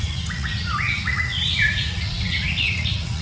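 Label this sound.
birds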